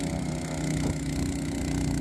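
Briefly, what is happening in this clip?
Single-stage snowblower's small engine running steadily as it clears deep snow, dipping briefly in level a few times.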